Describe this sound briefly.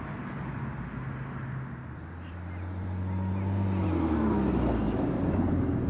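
A road vehicle's engine and tyre noise swells and stays loud.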